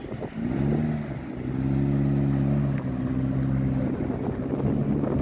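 Nissan Terrano's engine revving up about half a second in and then held at a steady high speed under load as the SUV pulls through deep mud. A short sharp click comes just before the engine picks up.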